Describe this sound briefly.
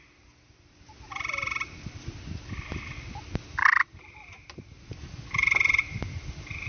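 Gray treefrog mating calls: about six short trills, some louder and some fainter.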